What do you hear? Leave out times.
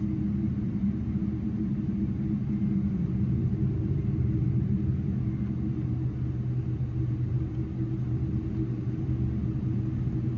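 Cabin noise inside a jet airliner taxiing: the engines at idle give a steady low drone with several humming tones, over a rumble from the ride on the taxiway.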